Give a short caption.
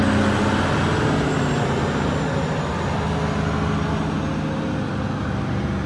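Remote-control scale off-road truck running: a low steady drone, with a thin high electric-motor whine that falls slowly and rises again later.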